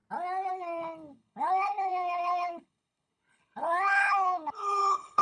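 A cat meowing three long, drawn-out meows. Near the end this gives way to a rubber chicken toy squawking in quick repeated squeezes.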